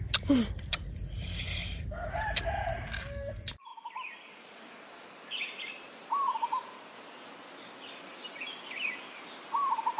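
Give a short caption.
Close-up eating sounds of boiled stingray: wet chewing and mouth clicks.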